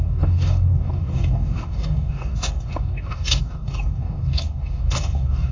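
A person chewing a mouthful of turkey Swiss sandwich on firm, tough-style bread, with many short, irregular clicks of chewing, over a low steady hum.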